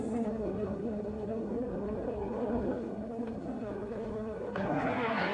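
A steady low drone of several sustained tones over a faint rumble, with a hiss swelling in near the end.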